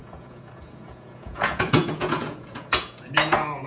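Metal cutlery and dishes clattering: a burst of clinks and clanks about one and a half seconds in, then one sharp clank about a second later.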